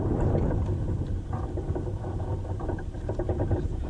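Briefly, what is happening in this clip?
Steady low rumble of wind buffeting an outdoor camera microphone.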